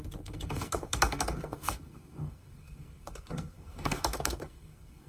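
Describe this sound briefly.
Fingers typing on a MacBook laptop keyboard.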